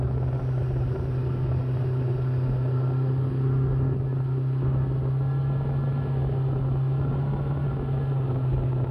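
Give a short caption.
Tow speedboat's engine running steadily at speed.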